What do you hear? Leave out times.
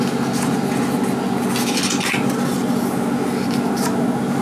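Pages of a thread-bound art-paper photo book being turned by hand: a few brief paper rustles and flicks.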